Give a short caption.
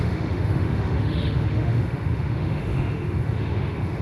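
Steady low rumbling outdoor background noise, with faint short high chirps now and then.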